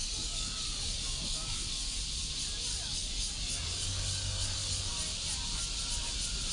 甲蟲公園, Zhongli Dist., Taoyuan City - in the Park
in the Park, traffic sound, Cicadas, Garbage clearance time, Binaural recordings, Sony PCM D100+ Soundman OKM II